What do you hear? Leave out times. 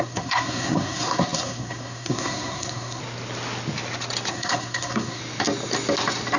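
Hand screwdrivers driving screws into a CD player's sheet-metal chassis during reassembly: irregular clicks, scrapes and small metallic rattles of the tool and parts.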